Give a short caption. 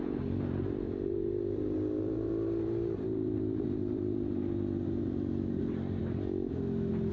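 Pit bike's small single-cylinder engine running on the move.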